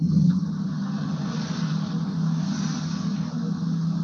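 A video clip's soundtrack playing through room speakers: a steady low hum with a hiss above it, starting suddenly.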